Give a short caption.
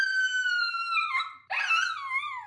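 A small dog howling: about five drawn-out, wavering howls, the longest sliding slowly down in pitch.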